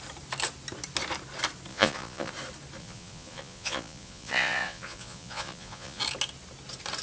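Light, scattered clicks and taps of fingers handling a small plastic mini sewing machine and tugging at thread jammed in it, with a short rasp about four seconds in.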